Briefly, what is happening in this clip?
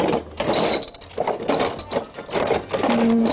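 Rummaging through a kitchen drawer for scissors: metal utensils and other items clattering and knocking together irregularly.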